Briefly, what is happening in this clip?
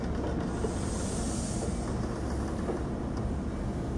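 Metrolink bilevel passenger cars rolling slowly past.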